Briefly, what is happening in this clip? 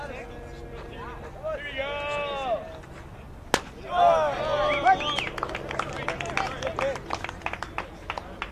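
Ballpark sounds.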